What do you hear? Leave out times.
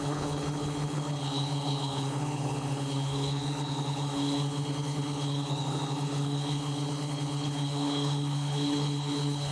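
Multirotor drone's electric motors and propellers running in flight, a steady buzzing hum with several pitches that waver slightly as the throttle changes, heard from the drone's onboard camera.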